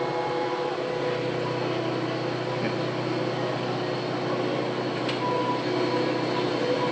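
A steady machine hum with several constant tones. A deeper motor drone joins it just after the start and cuts off shortly before the end.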